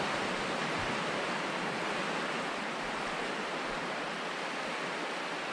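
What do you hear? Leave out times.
Surf washing onto a sandy beach: a steady, even hiss of small waves breaking at the shoreline.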